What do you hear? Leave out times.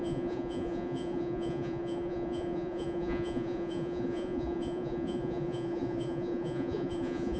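Cab-end interior of a stationary 115-series electric train car.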